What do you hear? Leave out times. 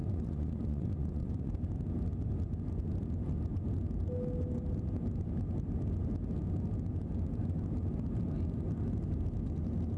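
Airbus A319-111's CFM56-5B turbofan engines at take-off thrust, heard from inside the cabin over the wing.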